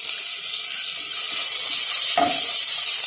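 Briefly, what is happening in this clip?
Grated garlic sizzling in melted butter in a pan.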